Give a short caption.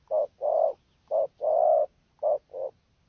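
Spotted dove cooing.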